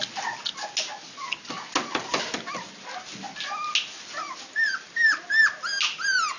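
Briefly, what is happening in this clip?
Poodle puppy whimpering.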